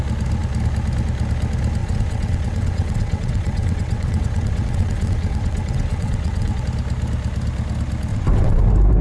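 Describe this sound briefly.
A few light knocks.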